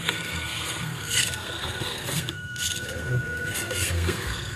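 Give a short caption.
Small electric motor and plastic gearbox of a WPL C54 RC crawler whirring as it crawls over rocks and dirt: a thin steady whine with irregular clicks and rattles from the drivetrain and tyres.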